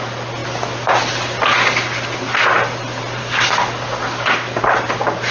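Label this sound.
handling noise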